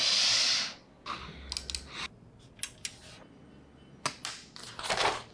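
A brief loud hiss of noise in the first second, then scattered light clicks and taps from desk gadgets being handled.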